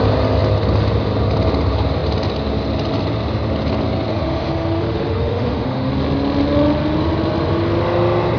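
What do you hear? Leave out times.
Rally car engine revving hard through its gears as it approaches, each rise in pitch cut off by a shift.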